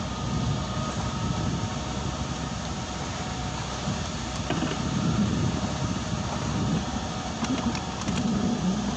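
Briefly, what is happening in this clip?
Vehicle driving along a narrow rough road: steady engine and road noise.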